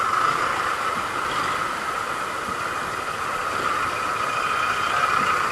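TVS Apache RTR 160 4V single-cylinder motorcycle running slowly in traffic, with an abnormal steady noise from its exhaust silencer, which the owner puts down to the muffler inside the silencer vibrating loose.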